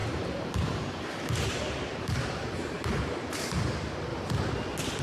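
Basketball being dribbled on a hardwood gym floor: a steady run of bounces, about one every three-quarters of a second, each a low thud with a sharp slap, echoing in the large hall.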